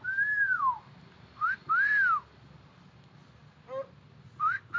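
Hill myna whistling: three clear whistles that each rise and then fall, the second and third each led in by a short rising note.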